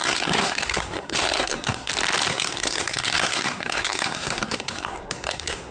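Plastic blind-box packaging being crinkled and crumpled by hand, a dense run of crackles that stops just before the end.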